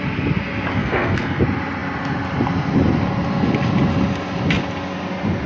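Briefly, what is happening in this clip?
A large engine running steadily under a wide, even noise.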